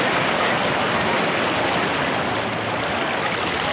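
Sea surf washing onto a rocky shore: a steady rushing noise that cuts off abruptly near the end.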